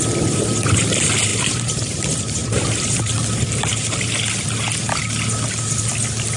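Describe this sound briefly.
Floodwater trickling and pouring into a blocked street storm drain.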